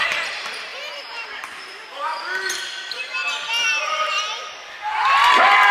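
Indoor basketball game sounds in a large gym: a basketball being dribbled on the hardwood, and scattered calls from players and spectators. The voices get louder about five seconds in.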